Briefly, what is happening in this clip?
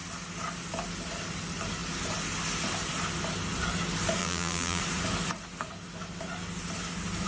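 Sliced onions sizzling steadily as they fry in hot oil in a nonstick frying pan, being sautéed towards caramelized.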